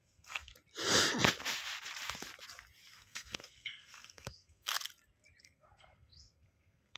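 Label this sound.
rustling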